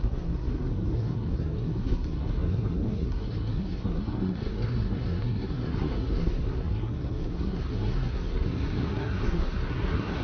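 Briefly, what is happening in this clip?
Steady wind rumble on the action camera's microphone, with road and tyre noise from a bicycle being ridden.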